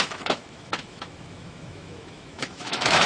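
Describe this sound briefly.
Handling noises: a few light clicks and taps.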